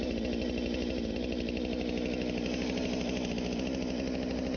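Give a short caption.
Stihl two-stroke chainsaw engine running at a steady speed.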